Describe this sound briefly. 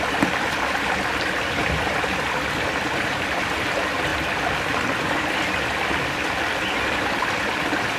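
Shallow stream running steadily over rocks.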